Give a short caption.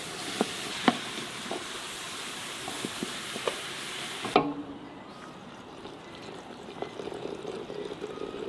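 Onion and tomato sizzling in oil in a large aluminium pot while a wooden spoon stirs.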